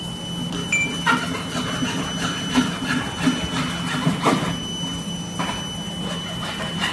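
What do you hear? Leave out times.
Laser marking machine running while it engraves: a steady high-pitched whine over a low hum.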